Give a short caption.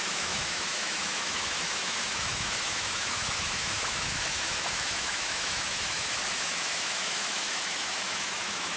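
Small waterfall pouring over rock ledges and splashing into a pond.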